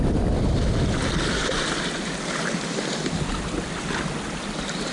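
Wind on the microphone and water lapping around a kayak, easing off after about two seconds, with a few faint ticks.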